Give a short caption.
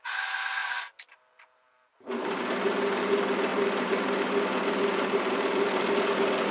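Brother overlocker (serger) stitching a seam in knit fabric.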